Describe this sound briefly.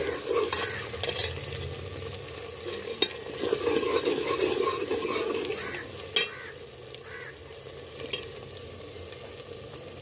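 Chopped onions frying in oil in a metal pot.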